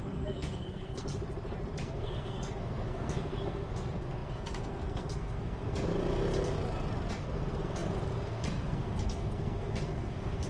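Motorcycle engine running steadily while riding, with wind rumble on the helmet-mounted microphone and a brief swell in level about five and a half seconds in.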